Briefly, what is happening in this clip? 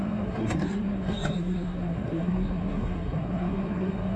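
John Deere tractor's six-cylinder diesel engine running steadily, heard from inside the cab.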